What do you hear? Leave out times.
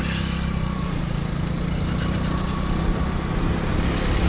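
Motorcycle engine running at a steady road speed, heard from the rider's seat.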